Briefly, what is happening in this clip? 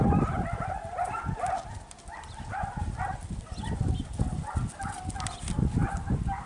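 Border collie pup barking in quick, repeated yips, in several bouts, over a low wind rumble on the microphone.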